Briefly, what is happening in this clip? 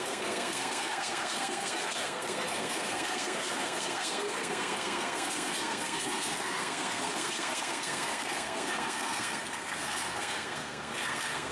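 Covered freight wagons and a brake van rolling past close by: steel wheels clattering over the rail joints with a steady rumble.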